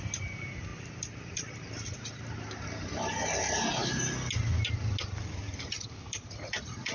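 Scattered sharp clicks, a few a second and coming more often in the second half, then a motorbike passes close by near the end with a short loud low rumble.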